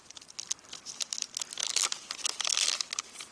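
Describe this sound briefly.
Plastic dog-treat pouch crinkling and rustling in hands.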